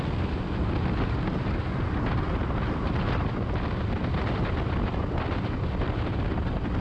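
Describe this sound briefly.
Motorcycle engine running at a steady cruising speed, heavily buffeted by wind on the microphone.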